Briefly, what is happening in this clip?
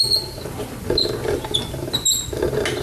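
PM-25 mill head moving along its dovetail column, squeaking: a string of irregular, short, high-pitched squeaks over a soft low grinding rustle.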